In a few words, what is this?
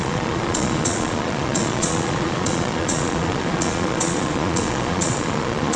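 computer mouse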